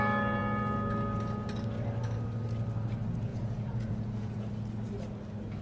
Kungsholmen, Stockholm, Suecia - town hall bells
Les dotze en punt a l'Stadshus.
Stadshus at twelve o'clock.
Las doze en punto en Stadhus